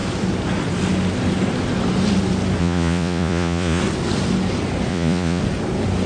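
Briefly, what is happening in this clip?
Boat outboard engine running steadily at cruising speed, a low even drone, over the rush and slosh of water and wind buffeting the microphone.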